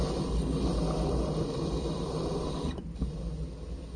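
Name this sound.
vehicle engine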